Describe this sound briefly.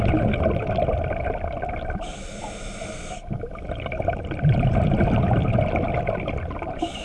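A scuba diver breathing through a regulator, heard underwater.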